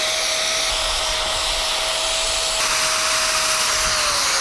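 SKIL power drill running steadily with a high whine as its bit drills through aluminum angle and piano hinge; the pitch sags slightly about four seconds in.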